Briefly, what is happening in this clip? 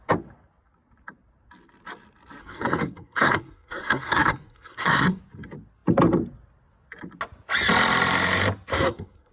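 Cordless drill driving screws through wooden floorboards into the joists: short bursts of the motor.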